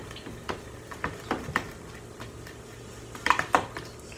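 A teaspoon stirring glue and borax activator in a plastic tub, giving a few light, scattered clicks and taps against the tub, with a quick pair of clicks about three and a half seconds in.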